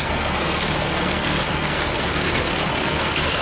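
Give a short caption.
Tractor engine running under load while a mounted disc plough cuts through dry soil: a low steady engine hum under a loud scraping hiss of the discs and soil.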